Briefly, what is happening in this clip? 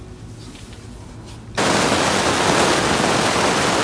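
Small metallic clicks and taps as a screwdriver works on brass plumbing fittings in a bench upright.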